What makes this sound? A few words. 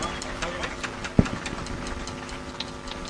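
ticking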